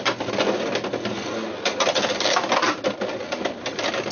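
Beyblade X spinning tops Driger Slash and Dran Buster battling in a plastic stadium after launch: a rapid, continuous clatter of hits and rattling as they collide and spin.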